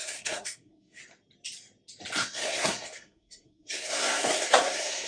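Plastic snack packets crinkling and rustling as they are handled and dropped into a clear plastic storage bin: a few short bursts, then steady rustling from about four seconds in.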